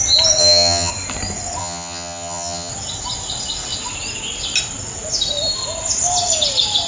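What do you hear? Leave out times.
Outdoor garden ambience: birds chirping and singing on and off over a steady high-pitched insect drone, with a few sharp clicks.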